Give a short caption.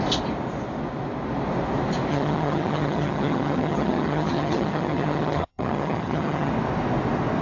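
Airbus A340-300 cabin noise in cruise: a steady rush of engine and airflow noise, with small clicks and clinks now and then.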